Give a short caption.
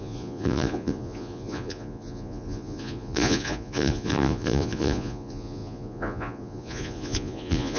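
Packing tape being torn from a cardboard box and its flaps pulled open by hand.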